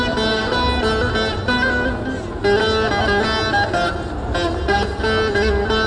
Istanbul, Istiklal. - Streetmusician playing Saz at Istiklal Caddesi